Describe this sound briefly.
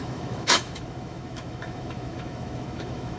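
A few sharp clicks and knocks of a tool against a metal electrical disconnect box.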